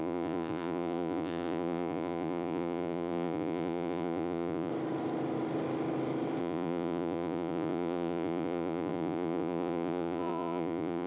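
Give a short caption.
Boat engine running steadily, a continuous hum with a strong steady tone.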